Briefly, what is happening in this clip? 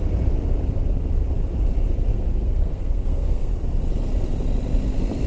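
Adventure motorcycle riding on a dirt road, its engine note rising in pitch again and again as it accelerates and changes gear.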